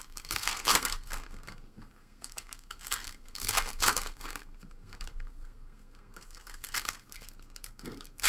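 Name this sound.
foil wrapper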